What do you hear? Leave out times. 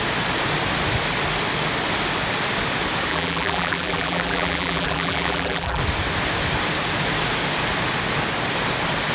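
Waterfall pouring down a rock face into a pool: a steady, unbroken rush of falling water.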